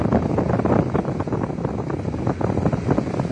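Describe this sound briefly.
Strong wind buffeting the microphone in a rough, fluttering rush, with the sea's surf washing on the shore beneath it.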